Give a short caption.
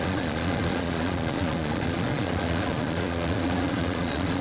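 Steady hum of a train's driver's cab, its ventilation and on-board equipment running while the train stands at a station.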